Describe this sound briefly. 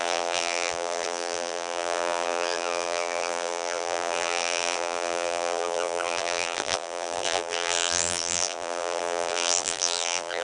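Small electric motor and gearbox of a radio-controlled scale crawler whining as it drives, the pitch wavering with the throttle, with scrapes and crunches of its tyres on the trail.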